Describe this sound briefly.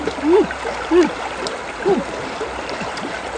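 Steady rush of flowing river water, with a person's wordless voice over it.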